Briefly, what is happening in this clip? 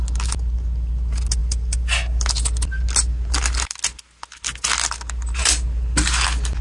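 Small zip-lock plastic bags of model parts being handled on a table, crinkling in short, separate rustles.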